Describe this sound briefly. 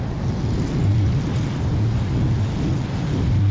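Honda walk-behind lawn mower's single-cylinder four-stroke engine running steadily across the yard, mixed with wind rumbling on the microphone.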